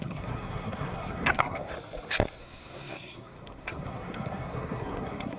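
Muffled underwater noise picked up by a camera in the water, a steady hiss and rush. About one and a half seconds in there is a short cluster of clicks, and just after two seconds a single sharp knock.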